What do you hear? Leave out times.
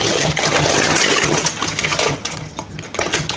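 Thin plastic balloon packaging crinkling and rustling in irregular bursts as hands open a packet and pull out handfuls of latex balloons.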